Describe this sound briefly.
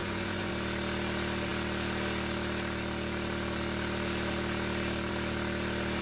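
Small engine of a portable power sprayer running steadily, driving the pump under load while water jets from the spray hose.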